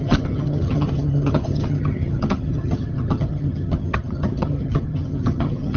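Steel cleaver chopping through black shark meat onto a wooden chopping block: a string of sharp, uneven knocks about once a second, with lighter taps between, over steady background noise.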